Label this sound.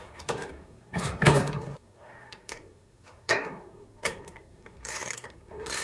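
ratchet wrench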